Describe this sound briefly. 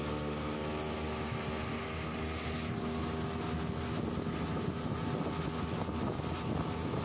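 A motorboat's engine running steadily at speed, with water rushing and splashing past the hull and wind over the microphone.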